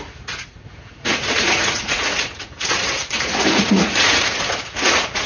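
Plastic packaging crinkling as plastic-wrapped parts are pulled out of a cardboard box, with a knock about three and a half seconds in.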